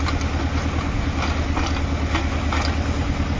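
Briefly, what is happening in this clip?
Engine idling steadily with a low, even hum, heard from inside a car, with faint scattered ticks of rain.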